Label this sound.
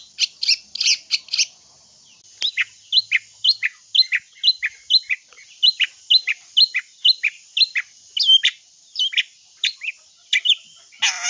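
shrike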